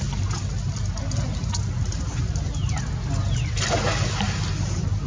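Water lapping and splashing as monkeys swim, with a louder splash about three and a half seconds in. Just before it come two short squeaks that fall in pitch.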